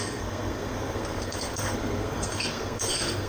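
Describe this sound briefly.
Metal spoon clinking and scraping against glass bowls while scooping boiled sweet-corn kernels from one bowl into another.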